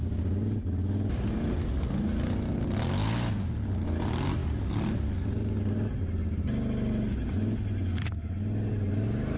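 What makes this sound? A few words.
ATV engine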